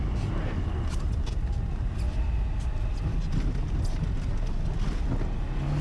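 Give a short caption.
Classic Lada Zhiguli engine and road noise heard from inside the cabin, driven hard on a rough, potholed snow track.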